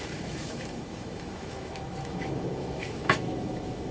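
Gloved hands working loose potting soil in a plastic pot, a soft gritty rustle, with one sharp click a little over three seconds in.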